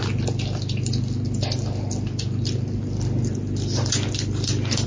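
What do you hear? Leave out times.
Kittens chewing wet cat food from plastic bowls.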